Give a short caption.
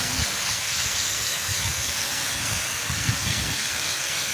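Fountain jets spraying into a pond give a steady hiss of falling water.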